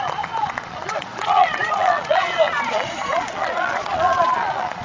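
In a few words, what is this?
shouting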